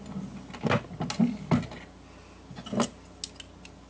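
Single-stage reloading press worked to seat a bullet in a 224 Valkyrie case: a run of metal clunks and clicks in the first two seconds and one more knock about three seconds in. A few light clicks follow as the loaded round is handled with calipers.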